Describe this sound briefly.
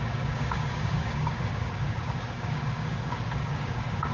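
Chef's knife chopping grilled beef into small cubes on a wooden cutting board: scattered sharp taps of the blade striking the board.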